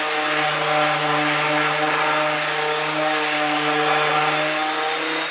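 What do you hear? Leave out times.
Electric random orbital sander running steadily against a plywood panel, a motor hum with sanding hiss.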